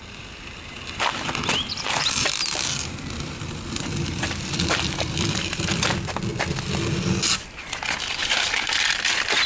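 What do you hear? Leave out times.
Blue painter's tape being peeled off a van's painted sill and body panel, a crackling rip that comes in several long pulls with quieter pauses between them.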